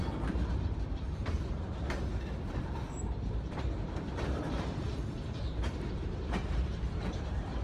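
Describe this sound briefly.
Freight train of empty centerbeam flatcars rolling past, steel wheels clicking and clacking on the rails over a steady rumble. The sound gradually gets quieter.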